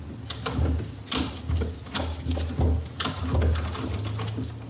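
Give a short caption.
Hand ratchet clicking in short, irregular runs while an 8 mm bolt is worked out of an aluminium motorcycle engine case, mixed with light metal taps of the tool on the parts. A low steady hum runs underneath.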